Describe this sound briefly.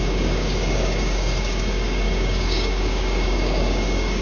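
Steady outdoor background noise with a low hum, overlaid by faint, short high-pitched chirps.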